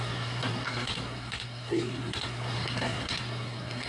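Irregular sharp clicks and clacks of small hard plastic items being handled and knocked together, about a dozen over four seconds, several in quick pairs.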